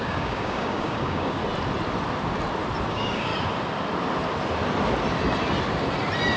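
Steady sea noise of waves washing against rocks, mixed with wind on the microphone.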